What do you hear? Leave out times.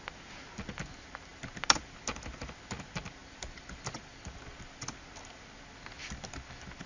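Typing on a computer keyboard: irregular runs of key clicks.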